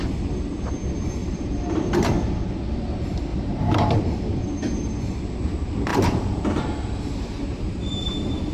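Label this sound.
edge board machine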